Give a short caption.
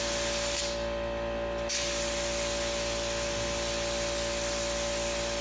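Gravity-feed spray gun spraying finish onto a wooden panel door: a steady hiss of air and atomised finish.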